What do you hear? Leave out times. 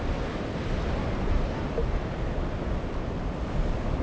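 Ocean waves and surf washing steadily, with gusty wind rumbling on the microphone.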